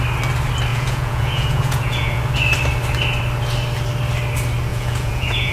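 A small songbird calling a string of short, repeated notes in a dawn chorus, over a steady low rumble, with scattered sharp ticks.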